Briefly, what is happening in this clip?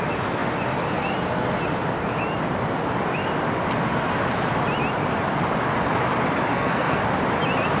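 Outdoor city ambience: a steady hiss of distant traffic, with faint short bird chirps now and then.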